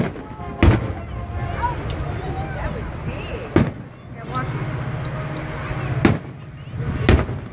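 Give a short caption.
Aerial firework shells bursting overhead.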